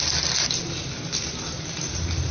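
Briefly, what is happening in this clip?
Egg-coated chicken shami kabab patties shallow-frying in oil in a pan on a low flame.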